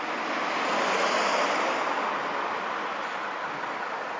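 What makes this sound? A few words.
coach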